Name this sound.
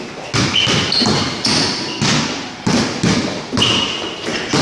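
basketball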